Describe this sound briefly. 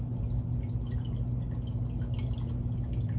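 Reef aquarium running: a steady low electrical hum from its equipment, with water dripping and trickling in small irregular ticks.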